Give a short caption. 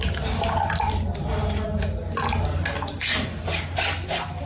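Almond water being strained through a plastic strainer into a stainless-steel saucepan: a spoon scraping and clinking in the strainer, with liquid dripping and trickling into the pan. Scattered short clicks and knocks sit over a steady low hum.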